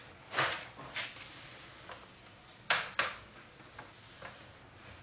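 Short rustling and scuffing noises of a person moving and sitting down on a bed, with louder scuffs about half a second in and again around two and a half seconds in, over a quiet room hush.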